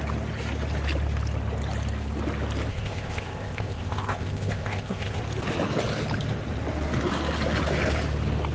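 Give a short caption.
Water splashing and lapping around an inflatable canoe as it is paddled along, over a steady low hum.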